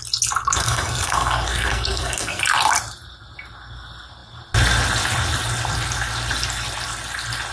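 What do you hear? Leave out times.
Chopped onions sizzling in a saucepan, with a spoon stirring and clicking against the pan.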